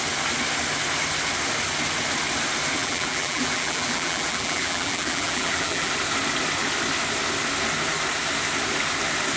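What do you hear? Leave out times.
Artificial rock-grotto waterfall, a curtain of many thin streams falling into a shallow pond, making a steady splashing hiss.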